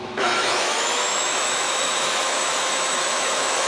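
A 15-amp corded SKIL circular saw started up and running free: it kicks in about half a second in with a whine that rises quickly as the blade spins up, runs steadily, then begins to fall as it winds down at the very end. Its start-up surge pushes the power station feeding it to about 4,700 watts without tripping.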